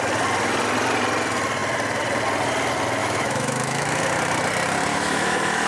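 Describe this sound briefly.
Four-wheeler ATV engines running as the quads ride along a rough trail.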